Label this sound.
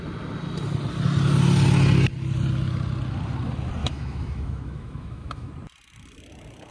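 motor vehicle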